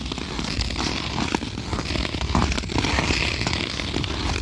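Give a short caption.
Ice skate blades scraping and crunching through a thin layer of snow on frozen ice, stride after stride.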